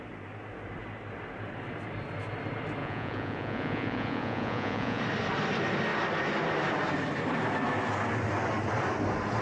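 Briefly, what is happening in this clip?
Airbus A340 four-engine jetliner on final approach.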